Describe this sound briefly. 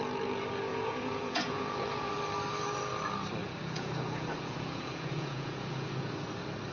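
A motor vehicle engine running steadily.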